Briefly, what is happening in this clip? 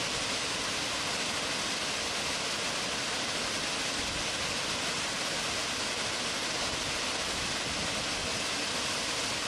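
Wide river waterfall in heavy flow pouring over a rock ledge into churning white water: a loud, steady, unbroken rush of falling water.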